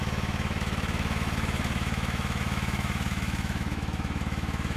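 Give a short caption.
Small gasoline engine of a Woodland Mills HM122 portable bandsaw mill running fast.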